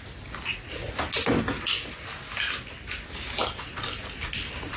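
Close-up eating sounds: wet chewing and lip smacks as braised chicken is gnawed off the bone by hand, with irregular sharp smacks a few times over the seconds.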